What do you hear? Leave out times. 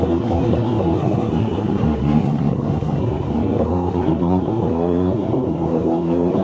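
Mazda RX-7 FD's rotary engine running as the car pulls away.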